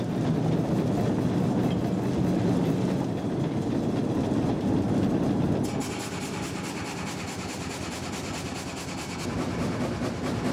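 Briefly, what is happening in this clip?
Old vertical frame saw (gang saw) running with its blades cutting through a log, a steady mechanical clatter.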